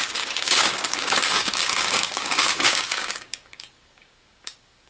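Plastic package of soft plastic fishing baits crinkling as it is handled and opened, for about three and a half seconds, then a few faint clicks.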